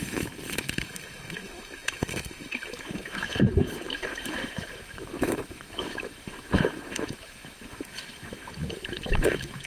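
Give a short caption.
Creek water gurgling and sloshing, broken by scattered sharp knocks and clicks.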